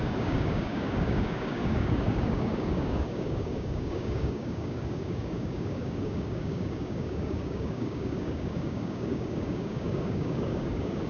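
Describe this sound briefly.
Whitewater rapid rushing steadily, a deep continuous roar of water, with some wind buffeting the microphone.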